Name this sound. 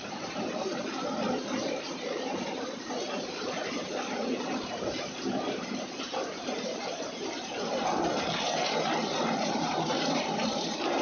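rain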